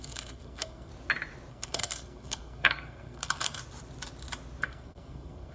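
A knife slicing a raw jalapeño pepper into rings, a series of about a dozen short, crisp crunches at an irregular pace as the blade cuts through the firm, juicy pepper.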